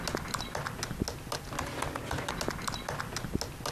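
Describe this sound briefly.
Typing on a laptop keyboard.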